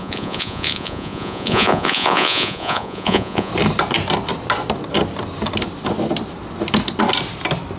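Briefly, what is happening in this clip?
Ratchet wrench with a 10 mm socket clicking in quick runs as the ignitor's mounting bolts are tightened, with scattered clinks and knocks of tools and metal parts.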